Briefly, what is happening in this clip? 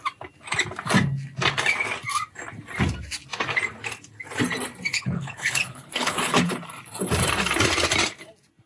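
Metal knocks, clanks and scraping from a car differential and the tools used on it as it is handled under the car, coming in irregular bursts.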